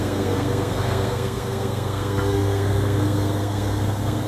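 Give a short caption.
A steady low machine hum.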